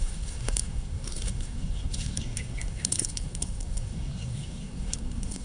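Wood frogs calling from a breeding pool: a chorus of short, rapid calls, thickest through the middle of the stretch, with scattered sharp clicks.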